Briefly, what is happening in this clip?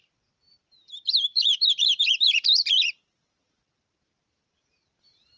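Songbird singing from a trap cage.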